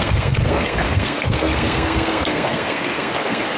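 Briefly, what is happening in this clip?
Heavy monsoon rain pouring onto muddy ground and splashing into the runoff water flowing over it: a steady hiss dotted with the clicks of countless drops.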